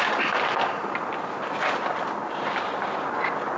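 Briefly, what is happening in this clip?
Thick clear plastic bag crinkling and rustling in the hands as its contents are taken out.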